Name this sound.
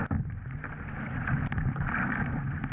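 siren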